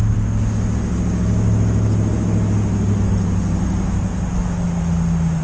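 Engine of a passing motor vehicle: a steady low hum whose pitch drops sharply at the start, then holds and drifts slowly.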